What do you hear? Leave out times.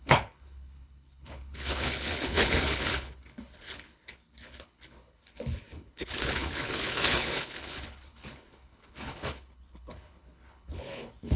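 Household handling noises in a small room.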